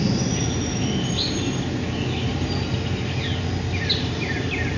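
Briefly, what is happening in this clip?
Small birds chirping, with two bursts of rapid trilled notes and short high whistles, over a faint steady background hum.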